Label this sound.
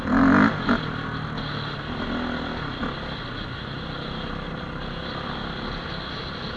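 dirt bike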